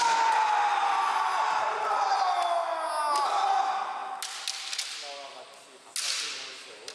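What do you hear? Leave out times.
Kendo sparring: sharp cracks of bamboo shinai strikes and stamping feet on a wooden floor, echoing through a large hall.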